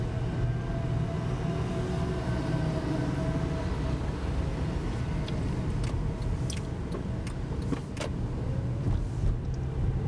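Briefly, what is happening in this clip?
Steady engine and road noise of a moving car heard from inside the cabin, a continuous low rumble with a few small clicks.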